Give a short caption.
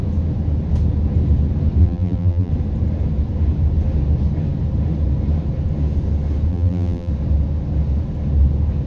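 Steady low rumble of a passenger train running along the track, heard from inside the carriage.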